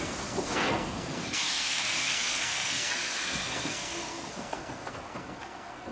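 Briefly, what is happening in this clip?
Somerset & Dorset 7F 2-8-0 steam locomotive hissing steam.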